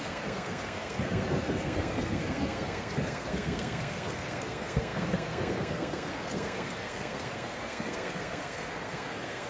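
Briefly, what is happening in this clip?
Steady heavy rain pattering on water and ground, with thunder rolling through it.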